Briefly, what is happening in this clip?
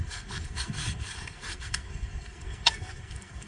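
A large knife sawing and scraping through a slab of raw meat on a chopping board in repeated strokes, with two sharp taps of the blade hitting the board.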